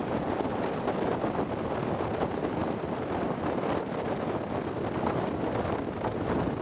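Wind rushing and buffeting against the microphone on the open deck of a ferry under way: a steady, fluttering noise.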